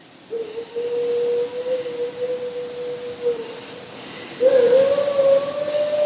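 A dog howling: two long, drawn-out howls. The second starts a couple of seconds after the first, scoops up in pitch at its start and drops away at its end.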